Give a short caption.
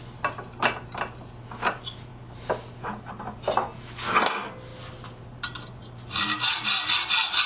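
A hand hacksaw cutting a thin metal strip clamped in a bench vise.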